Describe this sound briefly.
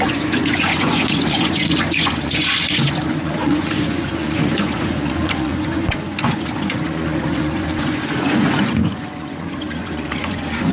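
Water running and splashing, with several louder gushes, over a steady low hum.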